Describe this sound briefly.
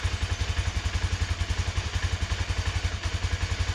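Honda Dominator 250's single-cylinder engine idling steadily with a rapid, even low pulse.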